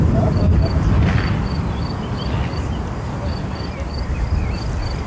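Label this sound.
insect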